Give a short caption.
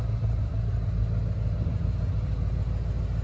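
Corsair roadster's engine idling steadily on its own as it warms up from a cold start, a low even running sound.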